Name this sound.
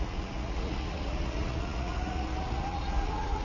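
siren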